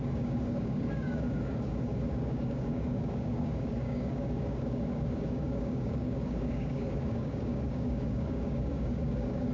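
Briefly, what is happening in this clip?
Cabin noise inside a Boeing 737-700 taxiing, its two CFM56-7B engines at taxi idle: a steady low drone made of several even hums, unchanging throughout.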